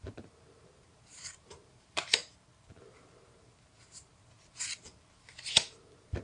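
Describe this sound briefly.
Stiff trading cards sliding and flicking against one another as a small hand-held stack is thumbed through one card at a time.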